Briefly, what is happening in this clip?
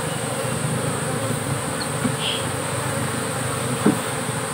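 Asian honeybee (Apis cerana) colony buzzing steadily from an open hive box.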